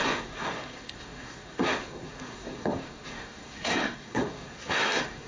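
Stiff sourdough cookie dough being stirred in a mixing bowl once the flour is in: irregular scrapes and knocks, the sharpest a little before four seconds in.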